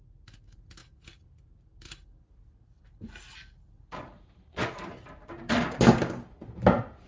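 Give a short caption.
A few light clicks.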